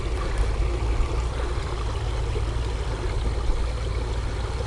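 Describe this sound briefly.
Steady rushing of flowing creek water, heavy in the low end, with a few faint clicks.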